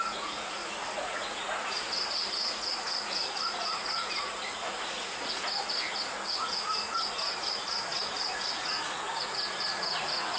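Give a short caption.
Insects calling.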